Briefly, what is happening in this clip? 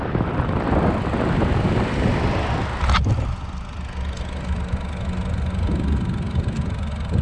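Wind buffeting the microphone of a camera on a moving bicycle, a dense gusty rush.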